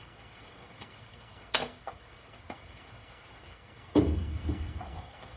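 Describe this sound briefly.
Metal tent-frame poles being handled as the frame is taken apart.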